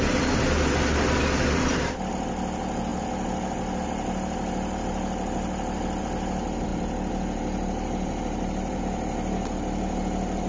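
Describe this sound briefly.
Heavy diesel engines of earth-moving machinery and trucks running steadily.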